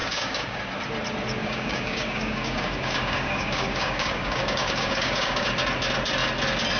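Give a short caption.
BWZ S channel letter bending machine running.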